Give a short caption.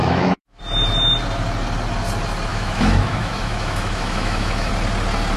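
Straight-piped diesel truck engines revving and pulling away. The engine note climbs, breaks off and drops again over and over as the driver shifts up through the gears.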